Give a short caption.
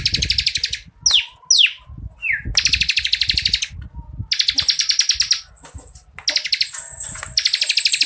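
Bar-winged prinia (ciblek kristal) singing its rapid, dense buzzing trill.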